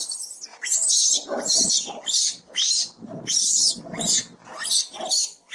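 Monkeys screeching, most likely a distressed baby monkey, in a rapid series of short, shrill cries at about two a second.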